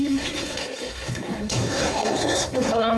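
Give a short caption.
A metal spatula scrapes and clanks against an iron kadai while thick spice masala is stirred and sautéed down.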